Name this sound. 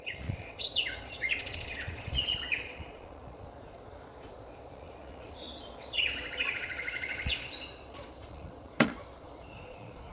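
songbird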